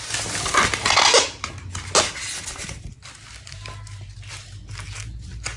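Paper wig rustling and crinkling as it is pulled off a foam mannequin head and fitted onto a head, with the loudest rustles about half a second in and a sharp crackle a moment later, then softer rustles.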